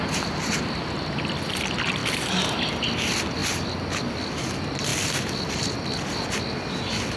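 Footsteps on a dirt path covered in dry leaves, irregular crunching steps about every half second, over a steady high insect chirring.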